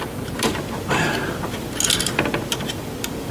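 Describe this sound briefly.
Light switch and stiff electrical wires handled in a wall box: scattered sharp clicks and light rattles, with soft rustling between them.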